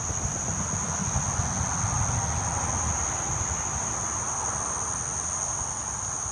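Insects trilling steadily at a high pitch, with a low rumble beneath.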